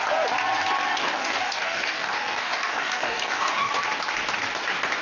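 Audience applause: dense, steady clapping, with a few voices calling out near the start and again a little past the middle.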